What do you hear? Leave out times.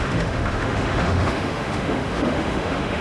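Passenger train running along the rails, heard from inside the coach at an open window: a steady rumble with wheel clatter over rail joints.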